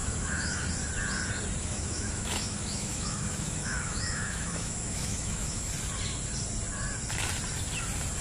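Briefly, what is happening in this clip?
Crows cawing off and on in an outdoor background, over a steady high-pitched whine.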